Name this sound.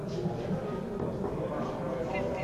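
room ambience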